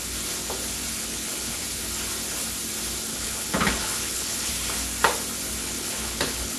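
Ground beef and onions sizzling as they brown in a frying pan, stirred and broken up with a wooden spoon, with a few short knocks and scrapes of the spoon against the pan.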